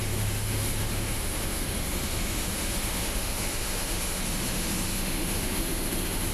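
Steady engine drone and road noise heard from inside the cabin of a moving vehicle on a wet road, with a faint high whine slowly rising in pitch.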